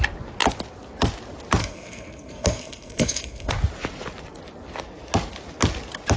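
QSP Bison fixed-blade bushcraft knife chopping into a dead branch: about nine sharp wooden chops, roughly two a second, with a pause of a second or so partway through.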